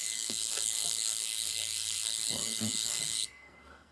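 Port fuel injectors firing rapidly on an EFI simulator, a steady high-pitched buzz that cuts off suddenly about three and a half seconds in as the fuel table cells are zeroed and the injectors are shut off.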